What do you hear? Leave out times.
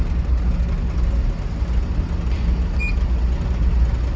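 Steady low rumble of the ferry's engines carried through the ship, heard inside a passenger lounge.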